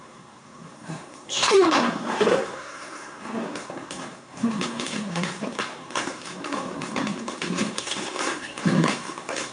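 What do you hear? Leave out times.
Kitchen handling sounds at a table set for stir-frying.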